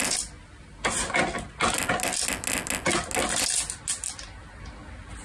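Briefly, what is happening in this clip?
Dog treats rattling and clattering inside the hard plastic cylinders of a dog puzzle toy as a dog noses and tips them, in repeated bursts of clicks with short quiet gaps, treats dropping onto the plastic base, and the dog crunching treats.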